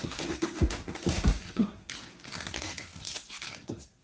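Rustling and scraping of thick T-shirt yarn being pulled through stitches with a large plastic crochet hook, with a couple of soft low bumps about a second in.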